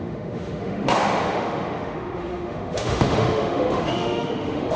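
Badminton rally: three sharp racket strikes on the shuttlecock, about two seconds apart, each echoing briefly in the hall.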